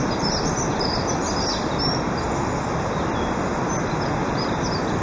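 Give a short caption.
Small songbirds chirping: a busy stream of short, high calls over a steady outdoor background hiss.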